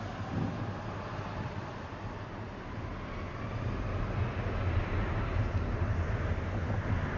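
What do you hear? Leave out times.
Jet engines of a four-engine Airbus A340 running at taxi power: a steady whine over a low rumble as the airliner rolls past.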